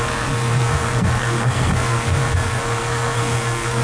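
Steady low electrical hum in the recording, with a few short, soft low thumps during the first two and a half seconds.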